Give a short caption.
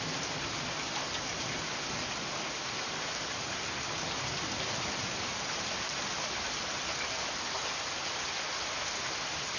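Steady hiss of noise like falling rain.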